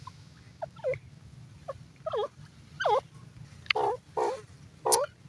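Grey francolin calling: a series of short calls with bending pitch, faint and scattered at first, coming closer together and louder toward the end.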